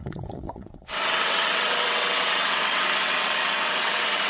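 A boat's engine running at sea: a steady hum under a broad rushing noise that starts suddenly about a second in and holds an even level. Before it, a faint low irregular rumble.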